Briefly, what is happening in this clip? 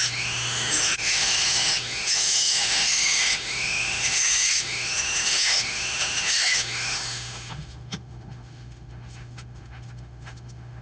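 Handheld rotary tool with a cutoff wheel spinning up to a high whine and cutting a plastic part.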